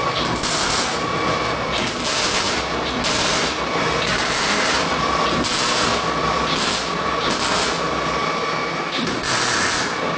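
MIG welder tack-welding thin galvanized steel sheet onto a steel tube frame: a series of short crackling, sizzling arc bursts, about a dozen, each under a second, with brief pauses between them; one burst about halfway through runs a little longer.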